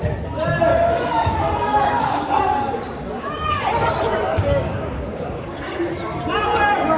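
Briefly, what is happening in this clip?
A volleyball rally in a gymnasium: sharp hits on the ball and sneakers squeaking on the hardwood floor, with players calling out.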